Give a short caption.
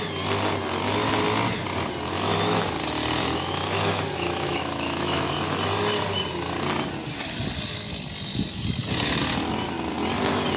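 Backpack brush cutter's two-stroke engine running as its cutting line trims long grass.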